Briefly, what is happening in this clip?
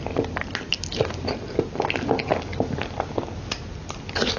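Close-miked chewing and mouth sounds of a person eating big bites of raw salmon and salmon sushi: wet smacks and many small clicks throughout.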